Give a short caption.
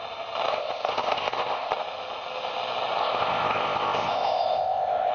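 Sony TFM-1000W transistor radio hissing with AM static as its tuning knob is turned between stations.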